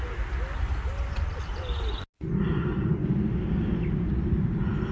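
Outdoor background with a steady low rumble and a dove cooing faintly in repeated short phrases during the first couple of seconds; the sound drops out for a moment about two seconds in.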